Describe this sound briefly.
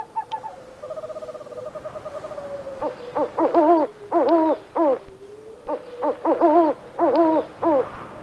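Owls hooting: bursts of quick hoots.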